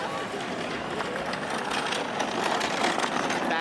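Outdoor crowd noise: voices of people walking past and talking, with a dense rushing background that grows louder in the second half.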